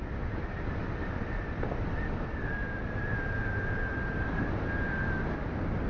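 Motorcycle riding at speed on an open road: steady wind rush over the helmet-camera microphone with the engine running underneath. A thin, steady high whine sits over it through the middle stretch.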